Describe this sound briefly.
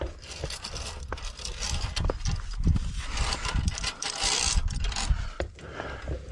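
Via ferrata lanyard carabiners clinking and scraping along a steel safety cable while a climber scuffs and rubs over the rock, with a low rumbling on the microphone.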